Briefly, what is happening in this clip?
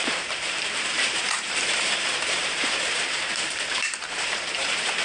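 Scattered clicks and knocks of hand tools, pliers working the spring clamps and hoses of an engine's coolant crossover pipes, over a steady hiss.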